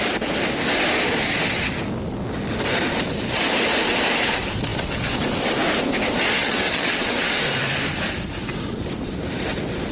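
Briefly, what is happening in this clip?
Wind buffeting the microphone while riding fast down a groomed ski slope, together with the hiss of snow sliding under the rider.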